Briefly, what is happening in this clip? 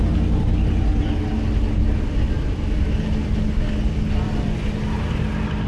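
Low rumble of a vehicle moving slowly.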